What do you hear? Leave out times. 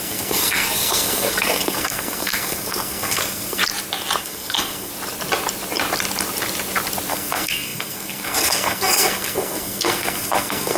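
Two people slurping and chewing jjapagetti (Korean instant black-bean noodles), with loud slurps now and then.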